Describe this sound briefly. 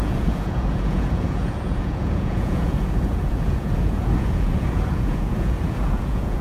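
Road noise from a car driving on a highway.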